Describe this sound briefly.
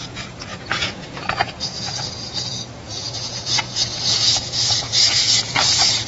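Paintbrush bristles scrubbing dust off a plastic heater fan and its shroud: faint dry swishing in a run of strokes, with a few light clicks of plastic being handled.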